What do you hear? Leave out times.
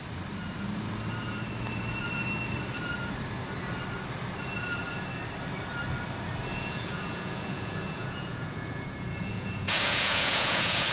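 Union Pacific 844's passenger train rolling past with a low rumble and faint thin squeals from the wheels.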